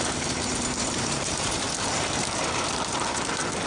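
Motor vehicle engine running steadily under dense road and wind noise, heard from a vehicle moving alongside racing bullock carts.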